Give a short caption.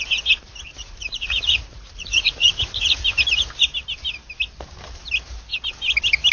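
A brood of young chicks peeping constantly in a rapid, high chatter. A few brief, louder rustles break in.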